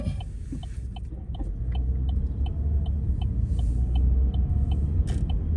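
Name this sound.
car interior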